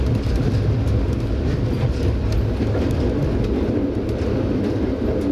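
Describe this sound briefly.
Passenger train carriage running along the track, heard from inside the coach: a steady low rumble.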